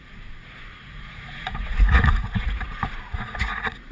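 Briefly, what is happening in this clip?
Wind on a helmet-mounted camera with handling knocks, footsteps and scattered thumps.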